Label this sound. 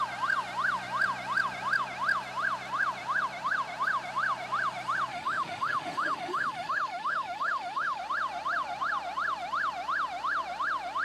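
combine harvester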